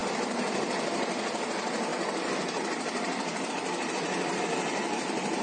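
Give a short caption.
Electric chaff cutter running steadily, its belt-driven flywheel blades chopping green fodder fed into the chute.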